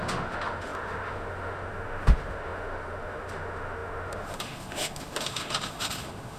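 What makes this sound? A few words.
ambience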